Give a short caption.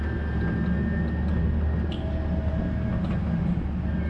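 Toyota counterbalance forklift running and driving, heard from the driver's seat: a steady low hum with a whine that rises and falls in pitch as it moves.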